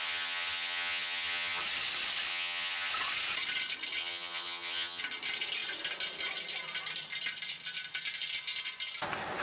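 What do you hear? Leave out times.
Battered chicken pieces deep-frying in a wok of hot oil.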